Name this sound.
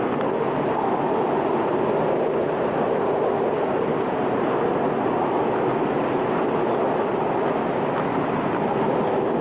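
water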